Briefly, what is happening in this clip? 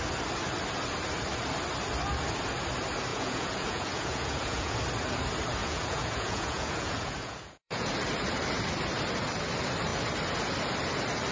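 Floodwater rushing through a street in heavy rain: a loud, steady rushing noise.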